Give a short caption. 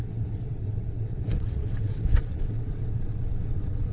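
Car engine and tyre noise heard from inside a moving car, a steady low rumble with a few brief knocks.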